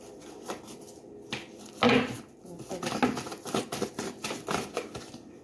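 Tarot cards being shuffled by hand: a run of soft clicks and riffles, with one much louder snap about two seconds in, and cards being laid down on a wooden table.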